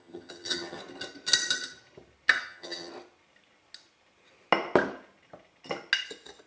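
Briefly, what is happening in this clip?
Dishes and cutlery clinking and knocking as they are handled.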